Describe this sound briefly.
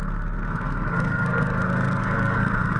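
Ducati motorcycle engine running steadily at cruising speed, heard from a bike-mounted camera, with its pitch shifting briefly a couple of times.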